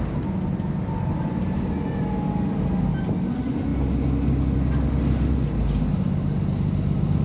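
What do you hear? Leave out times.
A London bus's diesel engine and drivetrain heard from inside the saloon while the bus is under way, a steady drone with road noise.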